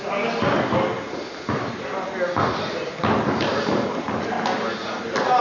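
A basketball bouncing on a gym floor during play: about five uneven thuds, echoing in a large hall, under indistinct voices of players and onlookers.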